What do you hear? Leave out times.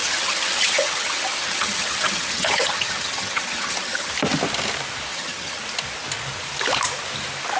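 Oar strokes of a rowed coracle.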